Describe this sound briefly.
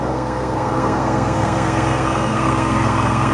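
1967 Ski-Doo Olympique snowmobile's 250cc single-cylinder two-stroke engine running steadily as the sled travels the trail.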